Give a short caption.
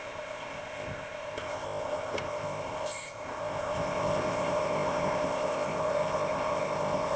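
Electric meat band saw running with a steady whine while its blade cuts through bone-in meat, with a rasping scrape as each piece is pushed through.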